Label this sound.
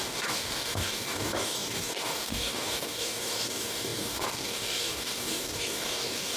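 room noise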